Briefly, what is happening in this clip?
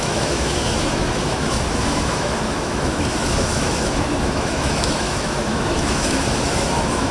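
Wind buffeting the microphone over the steady wash of waves and the rumble of passing boat engines.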